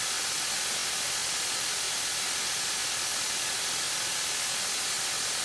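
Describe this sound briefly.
Loud, steady TV static: an even white-noise hiss with no change, sharpest in the high end.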